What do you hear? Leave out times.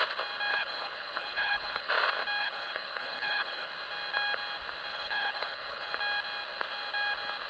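Icom IC-R20 receiver in AM mode near 1.7 MHz giving out hiss with a steady buzzing tone and its overtones. This is the unidentified strange signal on the 160 m band. Static crackles break through about half a dozen times.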